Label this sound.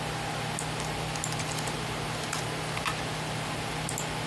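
computer keyboard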